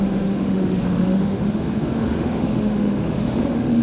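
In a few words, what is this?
boat engine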